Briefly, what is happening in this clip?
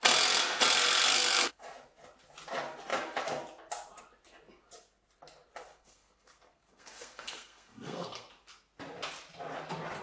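Sheet-metal dust-extraction pipe being handled and fitted together.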